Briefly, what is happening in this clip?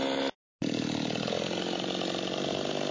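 Two-stroke gasoline chainsaw running at high revs and cutting wood. Its engine pitch sags as the chain bites and climbs back between cuts, over and over.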